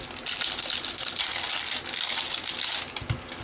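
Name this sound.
foil wrapper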